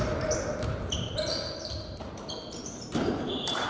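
Basketball game play on a gym court: a ball bouncing, with many short, sharp, high-pitched squeaks from sneakers on the floor over the general chatter of a large hall.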